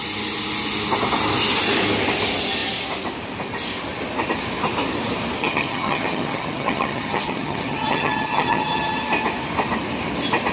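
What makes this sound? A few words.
passing train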